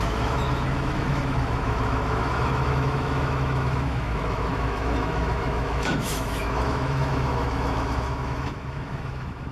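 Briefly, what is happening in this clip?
The engine of a 1989 GMC digger derrick truck running steadily.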